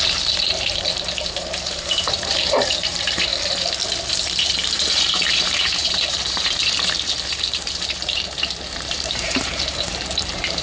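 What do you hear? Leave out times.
Red arowana steaks deep-frying in hot oil in a metal wok: a steady sizzle, broken by scattered clicks and scrapes of a metal spatula turning the pieces.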